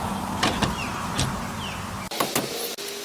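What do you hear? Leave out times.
Scattered clicks and knocks of hands and tools on a car's steering wheel as it is fitted back on the column and its nut is tightened with a ratchet on a long extension.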